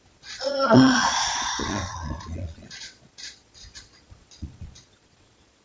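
A person sighing heavily about half a second in: a brief voiced start trailing off into a long breathy exhale. A few faint clicks follow.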